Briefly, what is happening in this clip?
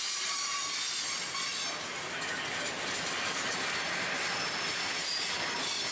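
Freight train rolling past: flatcars loaded with steel pipe and covered hoppers, their steel wheels squealing against the rails in thin, high, wavering tones.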